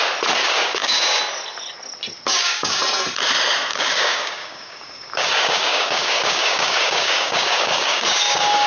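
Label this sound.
revolver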